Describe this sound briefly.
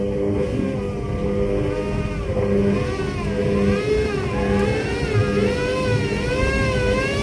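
Hoover front-loading washing machine's drum motor turning the drum with a heavy wet rug inside.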